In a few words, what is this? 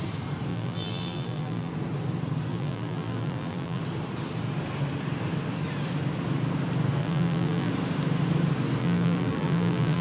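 engine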